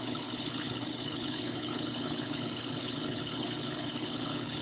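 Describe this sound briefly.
Sherline mini mill running steadily, its carbide 30-degree angle cutter milling the side of a ground A2 tool-steel gage block, a steady motor whine over cutting noise.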